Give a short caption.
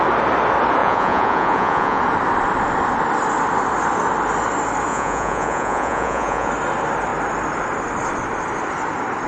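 City street traffic.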